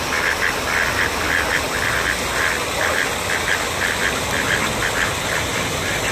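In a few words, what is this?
duck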